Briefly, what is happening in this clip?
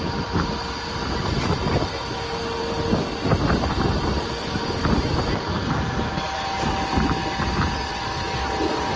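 Mumbai suburban local train running on the rails: a steady rumble with irregular knocks from the wheels and a few held humming tones.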